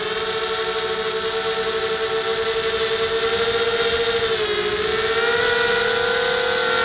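Blade 200 QX quadcopter's brushless motors and propellers whining, heard up close from the camera mounted on the craft. The pitch holds steady, dips briefly about four and a half seconds in, then rises again with the throttle, with a regular pulsing beat in the loudness.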